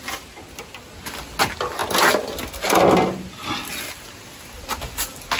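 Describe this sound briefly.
Metal trays knocking and clattering as they are handled and stacked.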